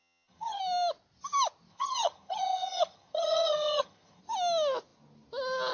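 Pug whining in a string of about eight short, high cries, each sliding down in pitch.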